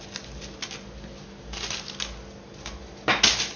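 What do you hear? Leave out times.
A plastic bag and a crinkly wrapper toy rustling and crackling in irregular bursts as a Burmese kitten pounces and bats at them.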